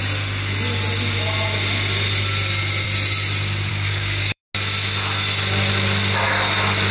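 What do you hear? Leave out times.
Stainless-steel industrial drying oven running: its fan motors give a steady hum under a strong airy hiss.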